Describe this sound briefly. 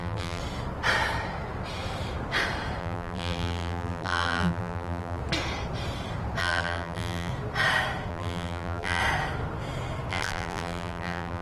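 A woman running on a pavement, her footsteps getting louder as she comes closer.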